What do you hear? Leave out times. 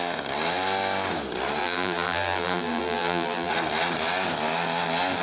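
Engine and propeller of a 30% scale Extra aerobatic radio-controlled plane, its pitch wavering up and down with throttle changes while the plane hangs nose-up in a hover.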